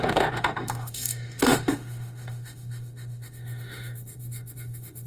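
Small plastic toy parts handled and set down on a plastic Beyblade stadium: a brief rustle, then one sharp clack about one and a half seconds in, with a few lighter ticks after it. A low steady hum runs underneath.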